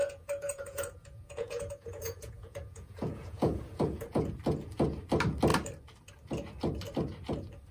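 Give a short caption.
Irregular light clicks and taps of brass gauge-glass nuts, washers and fittings being handled and threaded on by gloved hands at a steam boiler's water-gauge valves.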